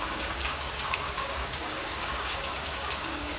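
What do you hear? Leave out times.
Heavy rain falling steadily on a concrete yard and trees, an even hiss with scattered close drips.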